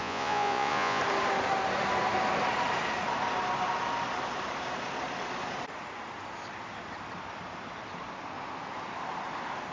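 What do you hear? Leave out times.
Steady rush of freeway traffic.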